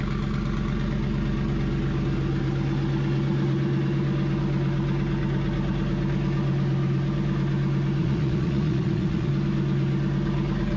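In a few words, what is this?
car engine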